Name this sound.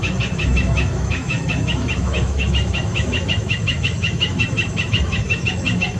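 chirping animal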